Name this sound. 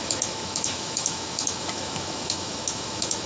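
computer clicks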